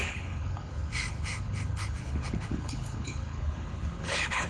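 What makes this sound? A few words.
laughter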